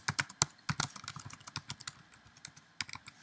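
Typing on a computer keyboard: a quick, uneven run of key clicks as a short text command is typed, with one louder keystroke near the end.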